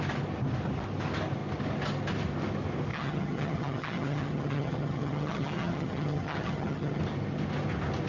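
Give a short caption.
Indesit IDC8T3 condenser tumble dryer running: a steady motor and drum hum.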